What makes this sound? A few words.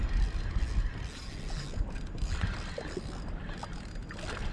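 fishing reel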